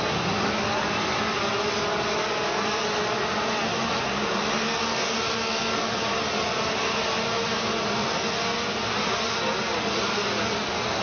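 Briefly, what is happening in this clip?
Chainsaws running and revving, several engine pitches rising and falling over one another above a steady loud drone.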